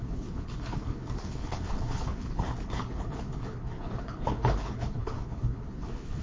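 A cardboard trading-card hobby box being picked up and handled: scattered light taps and scrapes, with a soft rustle near the end.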